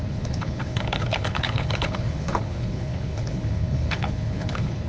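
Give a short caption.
Typing on a computer keyboard.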